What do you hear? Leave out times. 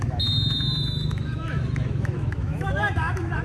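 Footballers shouting and calling to each other during play, in scattered short bursts, over a steady low rumble.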